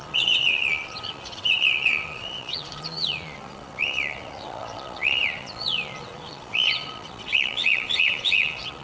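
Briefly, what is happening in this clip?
Northern mockingbird singing: a string of varied phrases, each repeated a few times, with buzzy notes, falling slurred whistles and short chips, ending in a quick run of four or five short falling notes.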